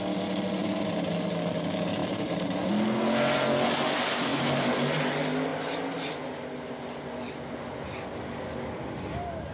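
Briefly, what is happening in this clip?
Drag race cars running hard at high revs, with two loud launches down the strip.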